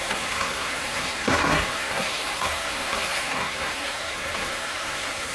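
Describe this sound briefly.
Tomato-onion masala sizzling steadily as it is fried down (bhuna) in a non-stick pan, stirred with a wooden spatula.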